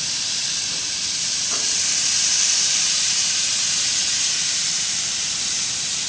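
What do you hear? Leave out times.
Raw hamburger patties sizzling on hot gas-grill grates.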